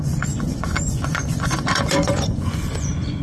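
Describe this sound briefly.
Used motor oil trickling in a thin stream from a loosened oil filter into a plastic drain pan, over a steady low hum.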